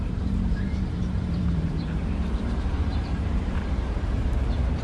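Low steady rumble of a passing motor vehicle, its engine hum fading out about two seconds in.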